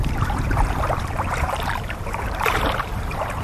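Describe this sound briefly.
Shallow stream running over stones.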